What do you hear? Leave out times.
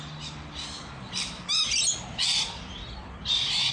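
Cessna 208B Grand Caravan's single PT6A turboprop passing overhead.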